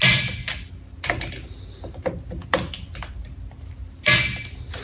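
Click-type torque wrench clicking as it reaches its set torque on the scope-ring screws: two sharp clicks about four seconds apart, with lighter ticks and taps of the tool on the screws between.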